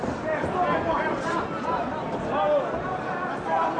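People's voices speaking over a low background of crowd noise in the arena.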